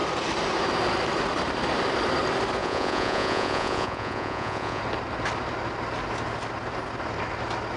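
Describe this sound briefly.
Steady outdoor background noise with no distinct events.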